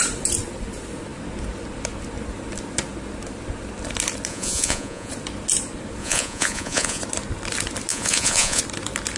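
Plastic courier mailer bag crinkling and crackling under fingers in scattered short bursts, busier in the second half, as the staple pinned through its label is worked at.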